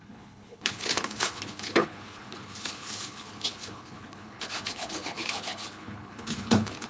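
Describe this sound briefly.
Kitchen prep sounds.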